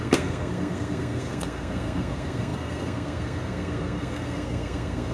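Steady low machine hum with a faint steady high tone, with a few sharp clicks and taps in the first two seconds as gloved hands handle a cardboard biscuit box.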